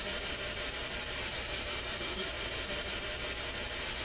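Steady hiss of a recording's noise floor, strongest in the upper range, over a faint low hum, with no clear voice. The investigators mark this stretch as holding an EVP voice answering "oui".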